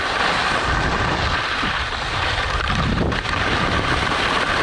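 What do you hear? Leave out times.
Line skis running and scraping over firm, groomed snow in a steady hiss, with wind rumbling on the camera's microphone; the scraping eases off briefly a few times.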